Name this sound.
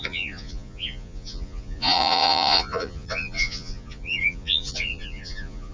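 laughingthrush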